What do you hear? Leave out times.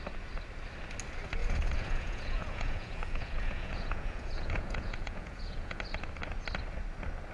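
Bicycle ride heard from a bike-mounted camera: wind rumbles and gusts on the microphone.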